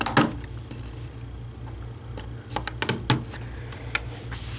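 Sharp plastic clicks and snaps in a few quick clusters as a metal spudger pries along the seam of an Acer Chromebook 11 CB3-111's plastic bottom cover, its clips letting go. A short rustle of handling near the end.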